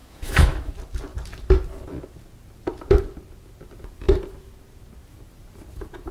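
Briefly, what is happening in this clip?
Plastic parts of a cordless electric spin mop being handled on a table: stretches of scraping and rustling, with several sharp knocks of hard plastic pieces set down or fitted together.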